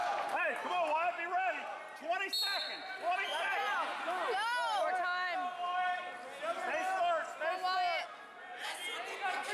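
Wrestling shoes squeaking on a gym wrestling mat, many short, high squeals in quick, irregular succession as two wrestlers move and tie up, with voices calling out in an echoing gym.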